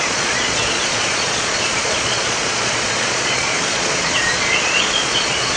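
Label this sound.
ambience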